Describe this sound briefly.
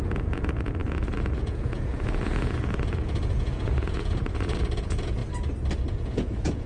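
Vauxhall PC Cresta's straight-six engine running, heard from inside the cabin with road noise as the car is driven.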